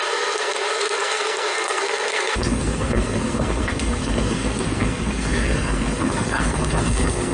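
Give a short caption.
Beaten egg sizzling in an oiled frying pan as a rolled omelette cooks, with small clicks and scrapes of wooden chopsticks and a wooden spatula against the pan.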